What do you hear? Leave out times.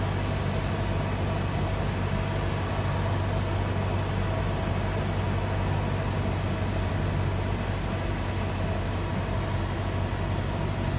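Single-engine light aircraft's piston engine and propeller droning steadily from inside the cockpit, on approach to land, with no change in power.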